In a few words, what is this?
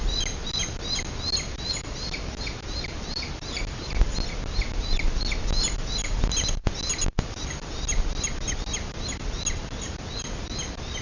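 eagle chick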